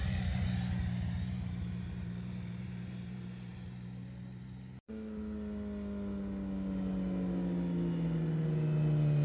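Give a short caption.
Sport motorcycles passing one after another through tight bends, their engine notes rising and falling, with three abrupt cuts from one bike to the next.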